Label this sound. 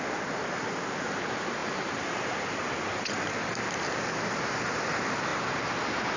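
floodwater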